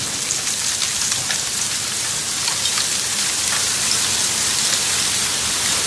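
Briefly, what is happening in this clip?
Hail and heavy rain pelting down, a dense steady hiss.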